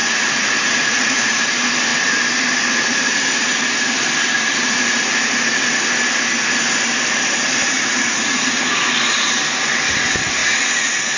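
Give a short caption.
Band sawmill running steadily, its band blade cutting lengthwise through a large log with a continuous whine and sawdust hiss.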